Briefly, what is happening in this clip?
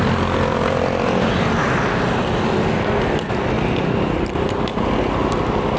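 Motorcycle riding in traffic: steady wind rush on the microphone over engine and road noise.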